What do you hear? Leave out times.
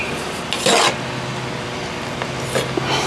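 A metal hand scoop scraping through and tipping loose molding sand into a wooden flask.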